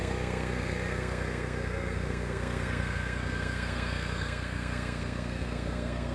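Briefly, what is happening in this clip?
Riding lawn tractor's small engine running steadily as it is driven around.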